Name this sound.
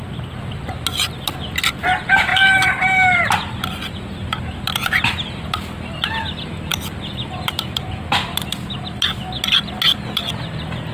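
rooster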